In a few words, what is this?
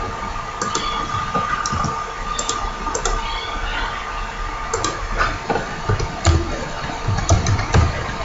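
computer keyboard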